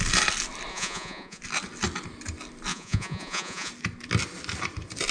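Table knife sawing back and forth through the crisp toasted crust of a mayonnaise-grilled cheese sandwich on a plate: a run of dry crunching, scratching strokes.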